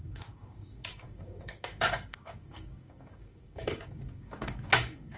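Scattered light clicks and taps at irregular times, the sharpest near the end: small hard objects being handled on a table during laptop disassembly.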